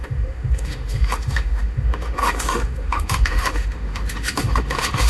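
Metal SSD drive bracket clinking, tapping and scraping against the aluminium case of an Intel NUC mini PC as it is handled and fitted: an irregular string of sharp clicks and short rubs over a low steady hum.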